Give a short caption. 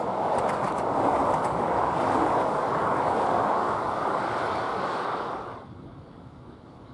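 ScotRail Class 153 and Class 156 diesel multiple units passing at speed.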